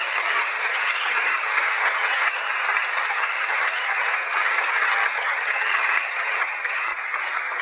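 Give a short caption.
Audience applauding steadily.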